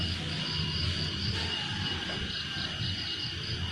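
Insects, crickets by their sound, chirping in a steady, regular pulsing rhythm with a thin continuous high tone beneath, over a low rumble.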